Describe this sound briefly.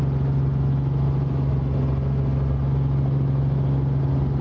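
Robinson helicopter engine and rotors running steadily, heard from inside the cabin: a loud, constant drone with one strong low hum.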